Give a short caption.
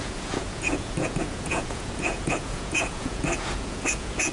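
Steel nib of a dip pen scratching across drawing paper in quick, irregular short strokes.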